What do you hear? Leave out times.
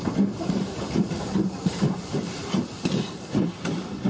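Steam tank locomotive pulling its carriages slowly past.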